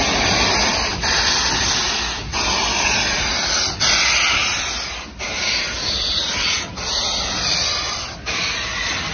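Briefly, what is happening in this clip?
Oil-fired steam locomotive No. 29 venting steam at its cylinders.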